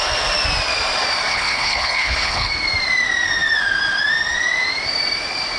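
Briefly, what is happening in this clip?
Chainsaw cutting through a coconut palm trunk. Its high whine sags in pitch under load several times and recovers.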